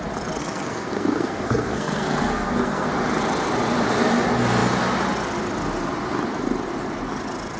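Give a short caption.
Black domestic cat purring continuously while being stroked, a contented purr.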